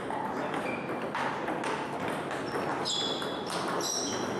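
Table tennis ball pinging off bats and the table in a forehand topspin rally: one bat has Yinhe Moon Speed rubber on a Sword 309 Def blade. A string of sharp, ringing pings over hall noise, the loudest two about two and a half and three and a half seconds in.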